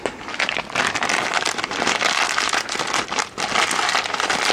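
Plastic wrapping crinkling as it is pulled open by hand to free a vinyl figure. The sound is an irregular run of crackles starting about a second in.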